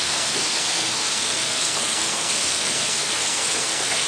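Heavy rain pouring down, an even, steady hiss.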